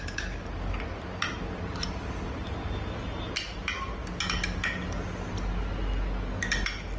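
Steel spoon clinking against glass containers as mayonnaise is scooped out of a glass jar into a glass mixing bowl: a dozen or so sharp, irregularly spaced clinks.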